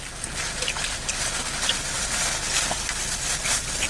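People eating: scattered small clicks and crackles of chewing and of a wrapped burrito being handled, over a steady hiss.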